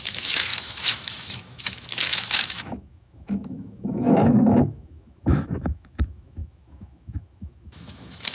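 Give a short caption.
Rustling and scratching handling noises, broken by a few sharp clicks and knocks.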